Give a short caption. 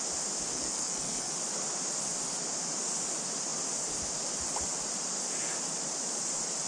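Steady rush of a river running over stones, with an unbroken high drone of cicadas above it.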